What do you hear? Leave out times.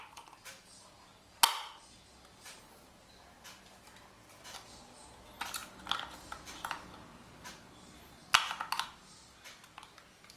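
Handling noise of a Nonsha NA-Q7 shotgun microphone and its plastic parts: irregular clicks and taps as it is switched and handled.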